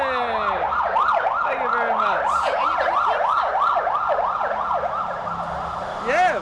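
Emergency vehicle siren sounding a rapid yelp, about four or five rise-and-fall sweeps a second. A dog howls along with it in long falling notes at the start and two short rising-and-falling howls near the end.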